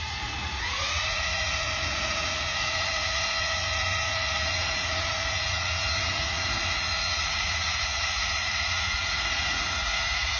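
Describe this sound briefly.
A motor running with a steady whine.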